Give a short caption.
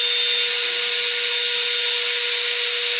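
Metal lathe turning the hub of a small metal part.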